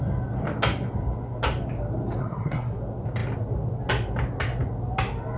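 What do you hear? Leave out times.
Bottle-cap game pieces being set down one by one on a plastic tabletop: about a dozen sharp little clicks at irregular intervals.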